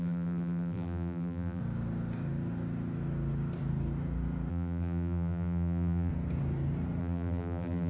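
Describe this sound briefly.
Small petrol engine of a walk-behind airless line-marking machine running steadily and driving the paint pump while the machine sprays a line.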